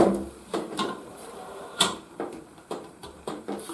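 Side cover of a Parkside PFDS 120 A2 flux-cored welder being unlatched and swung open by hand: a series of light knocks and clicks, the sharpest about two seconds in.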